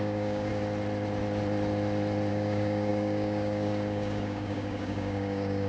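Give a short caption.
Motorcycle engine and exhaust running steadily at cruising speed, heard from the rider's seat. The pitch holds fairly even with small rises and dips, over a light hiss of wind and road noise.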